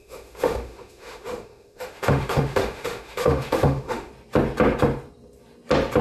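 Kitchen knife dicing onion on a plastic cutting board: a few single taps at first, then runs of rapid chopping strokes with short pauses between them.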